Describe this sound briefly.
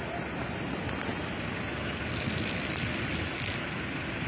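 Steady road traffic noise.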